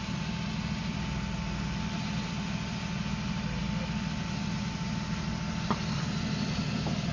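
Jeep Comanche rock crawler's engine idling steadily.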